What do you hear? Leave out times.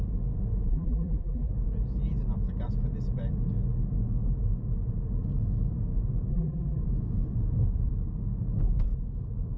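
Steady low rumble of a car's engine and tyres heard from inside the moving cabin.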